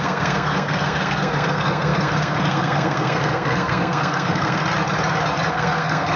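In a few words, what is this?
motorcycle engine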